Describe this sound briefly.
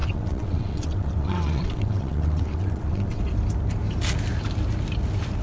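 Steady low rumble of a car's idling engine heard from inside the cabin, with chewing and small clicks and rustles from people eating.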